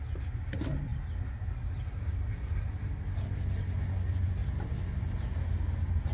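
A trigger spray bottle squirts about twice near the start. A cloth then scrubs and rubs over the painted sheet metal of a car hood's underside in quick repeated strokes, wiping off the degreaser. A steady low hum runs underneath.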